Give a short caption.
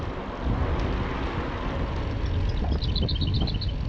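Wind buffeting the microphone of a handlebar-mounted camera on a moving bicycle, with a continuous low rumble. Spells of rapid clicking or rattling come from the bike.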